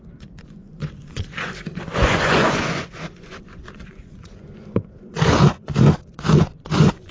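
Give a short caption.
Scraping and crunching on gritty asphalt roof shingles as the roofer works and shifts on them.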